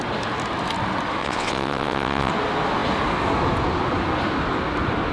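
Steady street traffic noise, a passing vehicle's rush swelling gradually louder.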